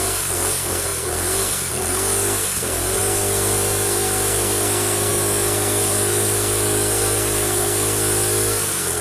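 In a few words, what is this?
small engine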